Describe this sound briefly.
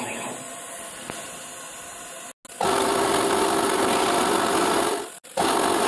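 CNC milling machine running, with a steady hiss from its stepper motors, as it cuts into a plastic plate.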